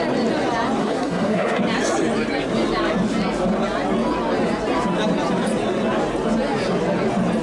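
Indistinct chatter: several people talking over one another in a room.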